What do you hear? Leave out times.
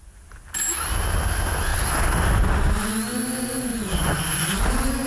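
Six brushless motors with 10x5 propellers on a DJI F550 hexacopter, heard from a camera on the frame.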